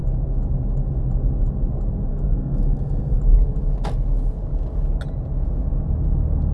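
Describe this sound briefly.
Cabin noise of a 2013 Porsche Cayenne 3.0 V6 diesel on the move.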